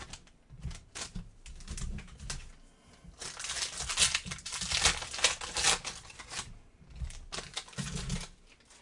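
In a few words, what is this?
foil wrapper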